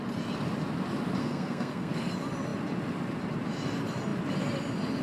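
Steady engine and tyre noise of a car driving along an open road, heard from inside the cabin.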